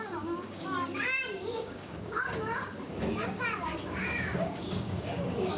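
Children's voices calling out and chattering, high and rising and falling in pitch, over the murmur of other people talking.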